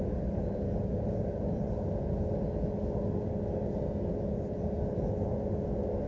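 Steady engine-like roar from industrial equipment at a metal-casting plant: a rumble with held humming tones over it that does not change. The uploader takes it for failing equipment.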